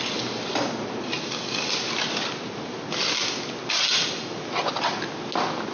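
Knife trimming a bluefin tuna loin on a wooden cutting board: scattered small knocks and wet scraping, with two short swishes of the blade a little past two and a half and three and a half seconds in, the second the loudest.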